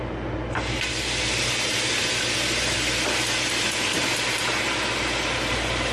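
Wall-mounted pot-filler faucet turned on with a couple of clicks about half a second in, then water pouring steadily into a metal pot on the stove, filling it.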